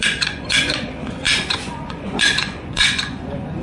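Hard disk drive's head actuator arm swung back and forth by hand over the open platter, giving a sharp metallic click at each swing: about six clicks, irregularly spaced.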